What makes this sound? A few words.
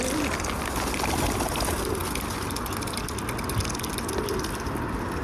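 pigeon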